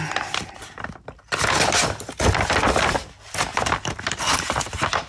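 Scissors cutting through a brown kraft paper bag, in a series of cuts with the stiff paper crinkling and rustling as it is handled.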